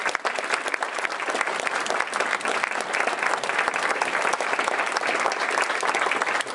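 An audience applauding steadily, many hands clapping at once, welcoming a guest speaker to the podium.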